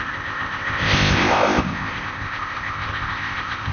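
Ford pickup truck's engine revving hard under load as the truck drives over junked cars, surging about a second in and then running steadily.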